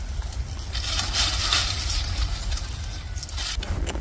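Outdoor background noise: a steady low rumble with a soft rustling hiss between about one and two and a half seconds in, and a few faint clicks.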